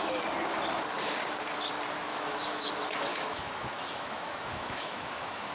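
Outdoor ambience: a steady hiss with faint bird chirps scattered through, a little quieter in the second half.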